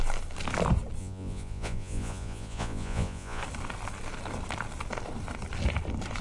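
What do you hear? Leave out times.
Reformed gym chalk crunching and crumbling as hands squeeze and break the moulded pieces in loose chalk powder: a continuous run of dry crunches and gritty rubbing, with a few louder crunches along the way.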